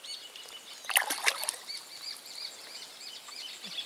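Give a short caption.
Fish splashing at the surface of a farm pond as they snap up floating feed pellets: a few short, separate splashes.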